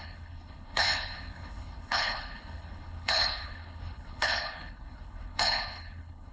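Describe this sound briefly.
Metronome beat played for a minute of silence.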